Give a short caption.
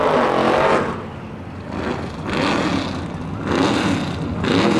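Two Chevrolet drag cars launching and accelerating down the strip, their engines revving up in rising sweeps through the gear changes.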